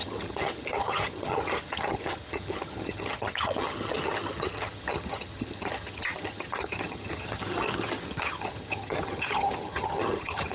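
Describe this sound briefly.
Close-miked eating of crispy fried food, a potato smiley and a pan-fried dumpling (gunmandu): sharp, irregular crunches with chewing between them.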